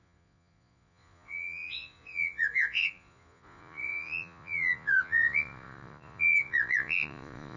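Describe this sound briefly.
White-rumped shama singing.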